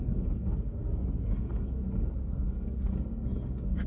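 Engine and road noise of a moving vehicle: a steady low rumble.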